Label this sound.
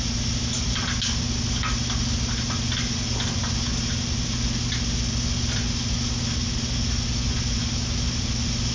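metal parts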